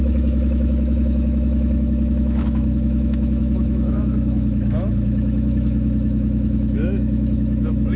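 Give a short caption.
Infiniti car engine idling steadily.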